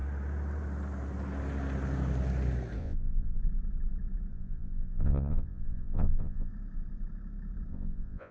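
A 1991 Mercedes G-Wagon with a swapped OM606 straight-six turbodiesel drives past on paving stones, the engine and tyre noise rising, until it cuts off suddenly. It then runs at low speed with a steady low rumble and two sharp knocks, stopping about a second before the end, where a few clicks of fuel-nozzle handling and a short beep follow.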